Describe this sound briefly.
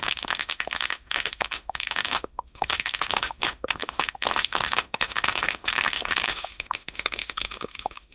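Adhesive tape handled and peeled close to the microphone: rapid, irregular sticky crackling, in louder stretches with short lulls.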